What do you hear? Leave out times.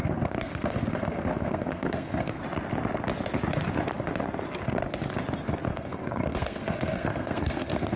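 Many fireworks going off at once: a dense, unbroken barrage of bangs and crackles with no pauses.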